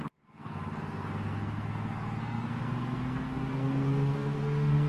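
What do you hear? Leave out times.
Miniature park train's locomotive motor running.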